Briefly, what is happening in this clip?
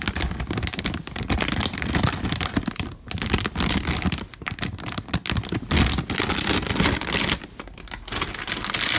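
Clear plastic bags crinkling and crackling as they are handled, with the plastic model-kit runners inside shifting against the film. The crackle begins a moment in and keeps going, dropping away only briefly a few times.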